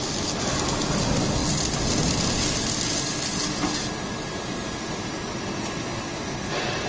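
Twin-torch automated beam welding machine running a weld, a steady hiss over a machine hum. The high hiss drops away about four seconds in, leaving the lower hum.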